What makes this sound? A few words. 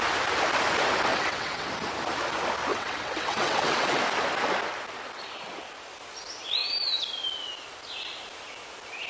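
ocean waves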